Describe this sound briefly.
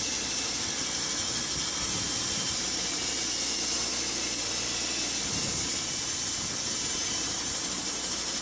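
Homemade band sawmill running, its band blade cutting lengthwise through a birch log with a steady hiss.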